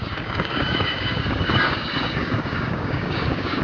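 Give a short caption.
Airbus A320 jet airliner climbing out on takeoff thrust and passing overhead.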